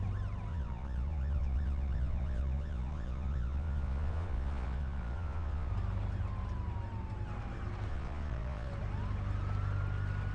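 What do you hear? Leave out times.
Police car sirens.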